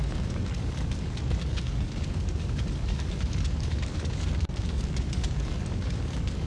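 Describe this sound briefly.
Large fire burning in a rock tunnel, a steady deep rumble with fine crackling on top.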